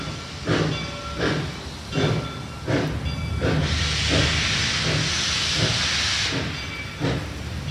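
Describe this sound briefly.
Steam locomotive Reading & Northern 425, a 4-6-2 Pacific, working hard as it pulls away.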